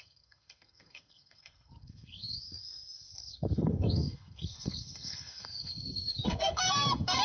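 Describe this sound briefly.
Koonj cranes calling.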